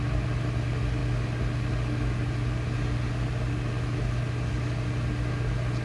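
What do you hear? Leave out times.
Steady low mechanical hum with a faint higher tone above it, unchanging in pitch and level.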